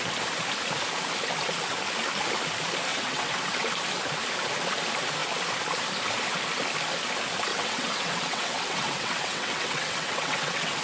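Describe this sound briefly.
Water running steadily over rocks, an even trickling rush with no breaks.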